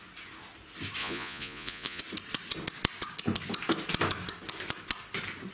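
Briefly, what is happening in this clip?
Czechoslovakian wolfdog puppies at play.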